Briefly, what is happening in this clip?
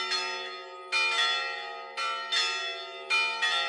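A peal of three swinging bronze church bells, struck by their clappers and heard close up inside the belfry. The bells weigh about 258, 112 and 90 kg and are tuned roughly to B-flat, E and E-flat.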